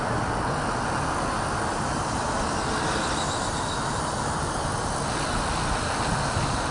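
A WLtoys V950 200-size electric RC helicopter in flight some distance off: a steady, even whir from its rotors and brushless main motor, with no change in level.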